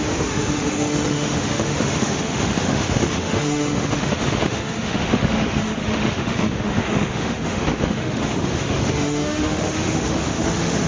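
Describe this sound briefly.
A vehicle's engine running steadily under way, its drone drifting gently up and down in pitch, under a constant rush of wind noise.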